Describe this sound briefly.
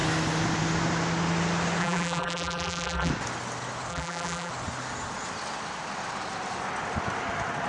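Passing road traffic.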